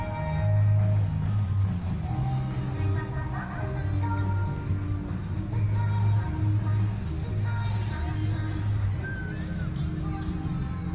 Yimin Festivtal, Fair, Binaural recordings, Sony PCM D50 + Soundman OKM II